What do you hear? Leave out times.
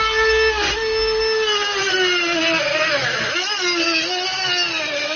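Dremel rotary tool grinding cast aluminium.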